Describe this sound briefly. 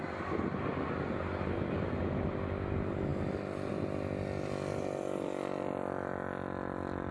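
NH90 helicopter running on the ground, its main rotor and twin turboshaft engines giving a steady low drone with a whine that shifts in pitch, under gusty wind noise on the microphone.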